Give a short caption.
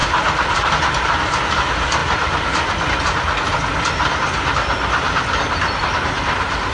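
Steam train running away into the distance, its sound slowly fading.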